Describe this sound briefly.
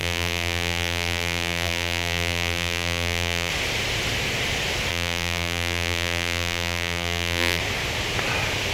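Steady rush of water from a waterfall cascade.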